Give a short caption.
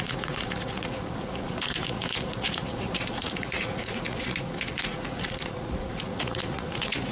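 A silvervine (matatabi) powder sachet crinkling and crackling in irregular quick bursts as a cat licks, bites and claws at it, over a faint steady hum.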